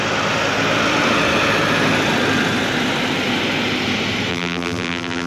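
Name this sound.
truck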